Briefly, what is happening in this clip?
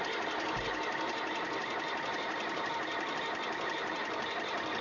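Cold start of a UTB Universal 445 DT tractor's diesel engine.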